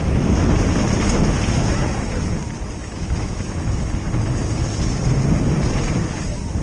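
Wind buffeting the helmet camera's microphone over the tyres of a mountain bike running fast down a dirt singletrack, with short knocks and rattles from the bike over bumps.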